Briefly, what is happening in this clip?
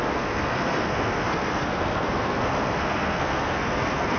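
Steady loud rush of airflow buffeting an externally mounted camera on a small low-wing airplane in flight, with the airplane's engine noise blended in.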